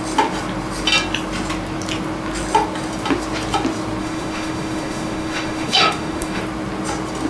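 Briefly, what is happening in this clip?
Salted peanuts being handled and eaten: irregular clicks, clinks and crunches at uneven intervals.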